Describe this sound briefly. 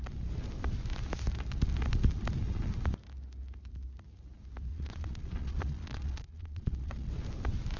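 Low, droning ambient soundtrack under a title card.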